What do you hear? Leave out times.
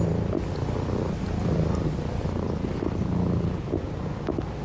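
Maine Coon kitten purring steadily and close up.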